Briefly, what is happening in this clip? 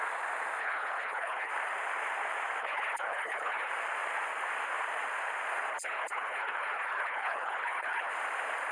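Mountain stream rushing over boulders and small cascades, a steady, even rush of water.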